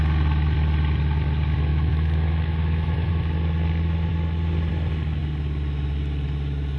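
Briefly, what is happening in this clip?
Light aircraft's piston engine and propeller running steadily.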